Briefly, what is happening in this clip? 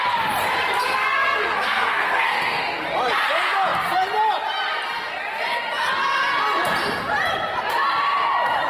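Indoor volleyball rally: the ball is struck again and again in short sharp hits, against a steady background of players' and spectators' voices echoing in a gymnasium.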